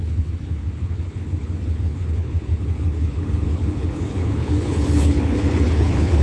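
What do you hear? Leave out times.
A Hitachi diesel-electric locomotive hauling a passenger train arrives.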